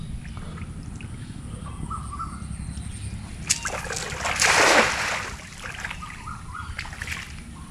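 A cast net hitting the pond: a brief loud splash about four and a half seconds in as the weighted net lands and sinks, with a sharp click just before as it is thrown. Small bird chirps come now and then over a low steady rumble.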